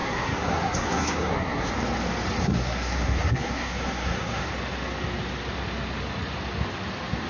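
Street traffic: a motor vehicle running and passing with a steady low rumble, and two short low thumps about three seconds in.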